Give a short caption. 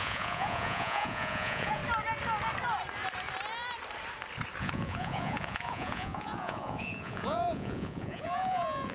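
Players and onlookers shouting and calling out over an outdoor pond hockey game, with skate blades scraping the ice and sharp clacks of sticks.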